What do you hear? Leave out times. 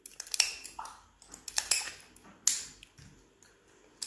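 Scissors snipping through a taped bundle of plastic drinking straws.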